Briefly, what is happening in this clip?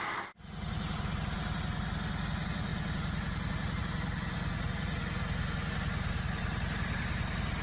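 Cruiser motorcycle riding at highway speed, engine and wind rush getting steadily louder.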